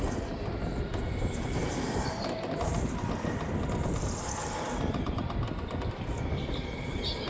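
Electric go-kart driven at speed, heard from the driver's seat: a steady loud rumble and rattle from the chassis and tyres on the smooth track floor, with faint shifting whines through the corners.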